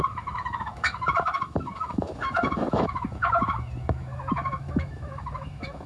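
Turkeys gobbling over and over in quick warbling bursts, with scattered sharp clicks.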